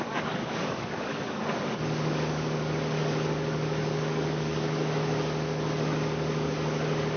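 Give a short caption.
Fishing boat's engine running steadily at cruising speed, with the rush of water and wind on the microphone.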